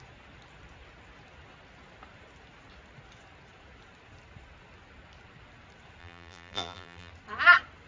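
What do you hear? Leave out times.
Heavy rain falling steadily on a sheet-metal gazebo roof, a constant hiss.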